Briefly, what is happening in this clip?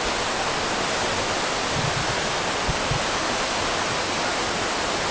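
Waterfall running: a steady, even rush of falling water that does not change.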